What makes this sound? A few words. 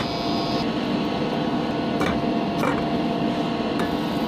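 knife chopping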